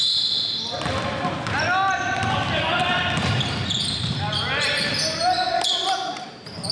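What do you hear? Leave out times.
Live indoor basketball game in an echoing gym.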